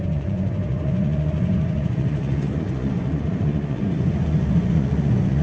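Mitsubishi Storm pickup driving at low speed, a steady engine and road rumble. No knock comes from under the car, now that the broken propeller-shaft centre bearing mounting has been replaced.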